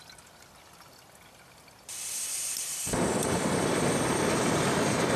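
Water trickling faintly into a metal pot, then a backpacking gas canister stove being lit: a hiss of gas about one and a half seconds in, a click, and the burner catching about two and a half seconds in and running with a steady roar.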